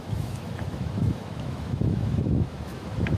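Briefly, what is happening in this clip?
Gusty wind buffeting the microphone, a low rumble that swells and fades over and over.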